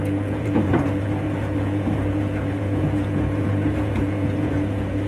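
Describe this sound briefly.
Washing machine motor turning the drum during the wash.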